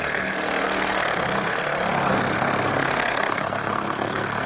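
Makita DJR186Z 18V brushed cordless reciprocating saw running steadily as it cuts through a pallet board at the point where it is fixed with pallet nails.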